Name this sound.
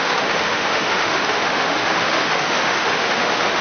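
aircraft engine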